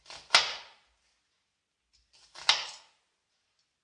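Kitchen knife cutting through a peeled onion and striking the cutting board: a sharp knock about half a second in, and another near three seconds.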